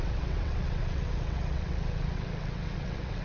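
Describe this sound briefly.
Forklift engine running steadily while it holds and lowers a truck cab on straps.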